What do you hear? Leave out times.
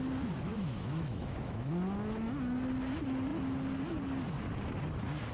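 Racing stand-up jet ski's Kawasaki SX-R 160 engine at full throttle, its note climbing and holding.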